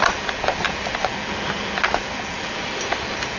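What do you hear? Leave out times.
A few sharp, irregular clicks and taps.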